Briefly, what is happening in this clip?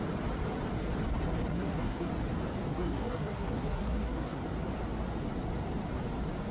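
Shallow mountain stream running over rocks: a steady rush of water.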